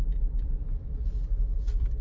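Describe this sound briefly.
Suzuki Jimny's engine and tyres heard from inside the cabin at low speed, a steady low rumble.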